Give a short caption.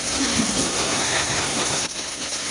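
Two robotic arc-welding torches welding an auto-rickshaw frame.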